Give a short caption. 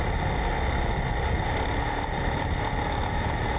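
ATV engine running while riding along a dirt trail. The sound is loud and steady.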